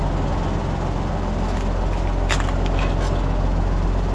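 An engine running steadily, with a few short clicks a little past halfway.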